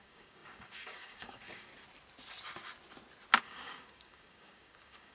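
Pages of a large-format hardcover comic album being handled and turned, a soft paper rustle, with one sharp tap about three seconds in.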